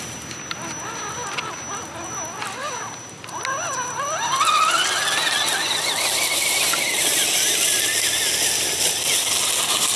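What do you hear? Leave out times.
RC scale crawler's electric motor and geared drivetrain whining, the pitch rising and falling with the throttle as the truck churns through mud.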